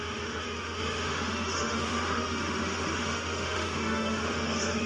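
Caterpillar CS533E vibratory roller's diesel engine running steadily as the machine drives over the gravel base, a little louder from about a second in.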